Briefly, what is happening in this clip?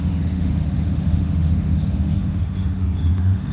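Insects calling in one continuous high, steady drone.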